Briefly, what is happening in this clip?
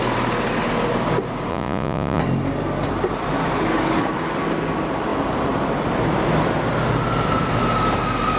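Class 170 Turbostar diesel multiple unit running at the platform, its engine a steady low drone.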